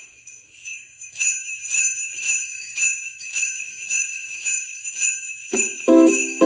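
A strap of sleigh bells on a wooden handle shaken in a steady beat, about two shakes a second, after a couple of soft shakes at the start. Near the end, ukulele chords strummed in time with the bells join in.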